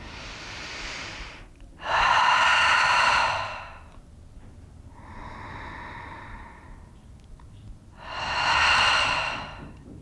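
Deep yoga breathing: a quiet inhale, then a loud exhale out through the mouth lasting about two seconds, done twice.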